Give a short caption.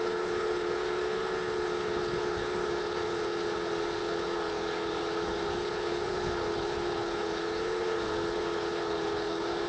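Motors and propellers of a 250-size FPV racing quadcopter in flight, picked up by its onboard camera: a loud, steady buzzing whine whose pitch shifts slightly now and then with the throttle.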